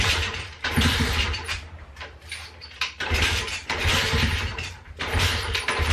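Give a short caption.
Turbocharged Loncin pit bike's single-cylinder four-stroke engine being kick-started over and over: each kick brings a short burst of engine noise that dies away again instead of settling into an idle. The owner suspects an intake air leak is making it run poorly.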